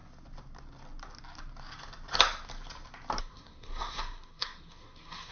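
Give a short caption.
Plastic wrapping and card packs of a Panini Prizm basketball blaster box crinkling and tearing as it is opened, with scattered short rustles and clicks of cardboard and cards.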